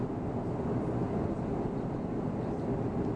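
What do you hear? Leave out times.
Steady cabin noise inside an Airbus A340-600 in flight: the drone of its Rolls-Royce Trent 500 engines and the rush of air past the fuselage.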